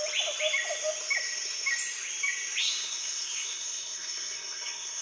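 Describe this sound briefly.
Birds chirping over a steady high insect hum.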